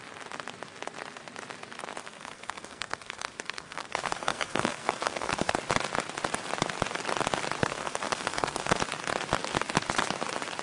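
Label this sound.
rain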